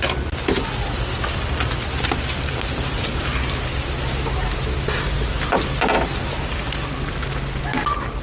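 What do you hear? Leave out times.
Metal tongs clicking and knocking against a wire grill rack and a wooden tray as grilled sausages are moved off the grill.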